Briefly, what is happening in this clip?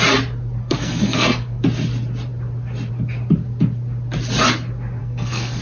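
Drywall knife spreading joint compound over a taped ceiling patch: a long run of short scraping strokes at irregular intervals as the first coat of mud is laid on.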